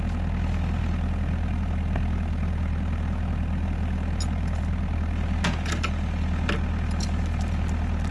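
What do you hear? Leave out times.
Kubota KX121-3 mini excavator's diesel engine running under hydraulic load while handling a log.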